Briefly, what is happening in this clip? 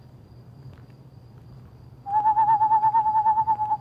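Whistled imitation of eastern screech owl calls.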